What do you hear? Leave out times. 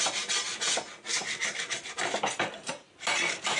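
A scraper rasping along a lawn mower blade in bursts of quick, repeated strokes, knocking off old caked grass.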